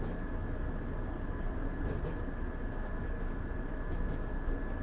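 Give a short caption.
Steady running noise of a 117 series electric train, heard from the front of the train: wheels on rail with scattered light clicks and a faint steady high tone.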